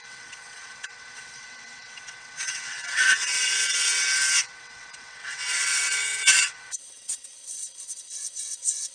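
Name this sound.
wood lathe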